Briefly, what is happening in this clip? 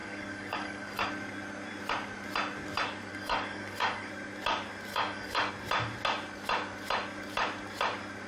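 Chef's knife slicing a carrot on a cutting board.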